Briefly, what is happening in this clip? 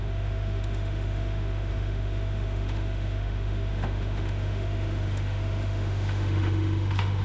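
Kubota KX040-4 mini excavator's diesel engine and hydraulics running steadily while its bucket digs into soil.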